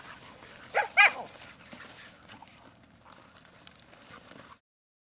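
Dogs at play, giving a few short barks in the first second and a half, then quieter scattered sounds. The sound cuts off suddenly near the end.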